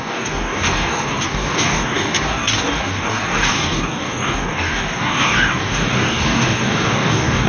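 Road traffic passing close by: cars, motorcycles and trucks driving past, a steady rush of engine and tyre noise.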